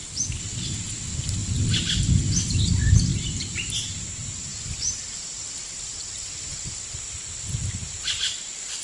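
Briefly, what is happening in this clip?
Outdoor ambience: a steady high-pitched insect drone with scattered short bird chirps.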